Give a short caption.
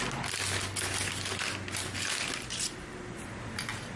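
Paper snack bags rustling and crinkling while fried squid rings are shaken out of them onto a ceramic plate, with a few louder rustles.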